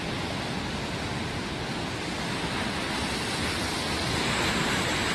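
Steady rushing noise of wind and sea surf, even throughout with no distinct events.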